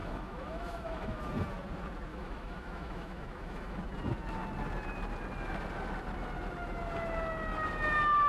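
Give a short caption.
Emergency vehicle siren heard from a car.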